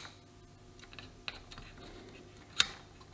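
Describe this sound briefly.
Green PLA 3D-printed drill-bit holder's knurled cap being turned by hand, clicking into its ball-detent positions: about five sharp clicks at uneven intervals.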